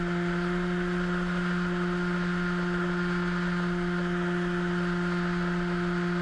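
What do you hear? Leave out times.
Electric motor and propeller of an RC Cessna 182 floatplane model droning steadily in flight, recorded on board.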